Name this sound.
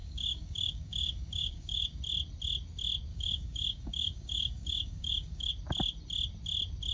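cricket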